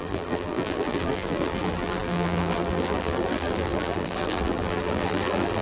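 Stainless-steel passenger cars of a train rolling past close by: a steady rumble with wheels clicking over the rail joints.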